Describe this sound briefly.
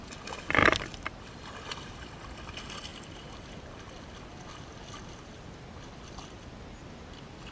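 Water splashing at the surface of a pond.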